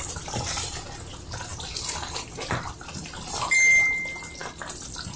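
Meat curry gravy simmering in a frying pan while a silicone spatula stirs it: faint bubbling and scraping, with a knock about two and a half seconds in. A steady high tone lasting about a second sounds just after three and a half seconds in.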